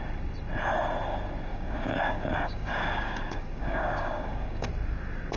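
Slow, audible breathing: four soft breaths about a second and a half apart, with a few faint clicks between them.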